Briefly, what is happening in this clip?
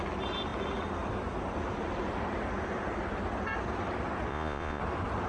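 WDG-5 diesel-electric freight locomotive, with its 20-cylinder two-stroke EMD 710 engine, approaching slowly at the head of a freight train. Its engine rumble is steady and grows gradually louder as it nears.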